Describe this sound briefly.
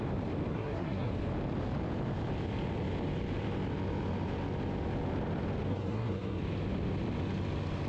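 Small automatic belt-drive (CVT) scooter engine held at wide throttle, droning steadily as it climbs a steep slope.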